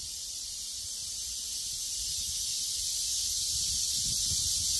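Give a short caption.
Cicadas calling in chorus.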